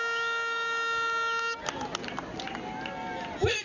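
A horn sounds one long, steady note and cuts off suddenly under two seconds in, giving way to crowd voices.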